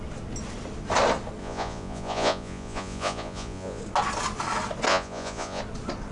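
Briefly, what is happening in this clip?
Plastic socket-set trays being handled: a run of knocks and clatters as tool cases are rummaged for off the table and set down on the wooden tabletop.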